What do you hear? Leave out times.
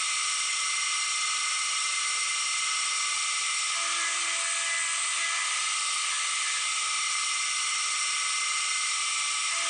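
Deckel FP1 milling machine running steadily with a high whine while its spindle turns an end mill that mills a small workpiece held in the dividing head's chuck. A faint lower tone comes and goes several times.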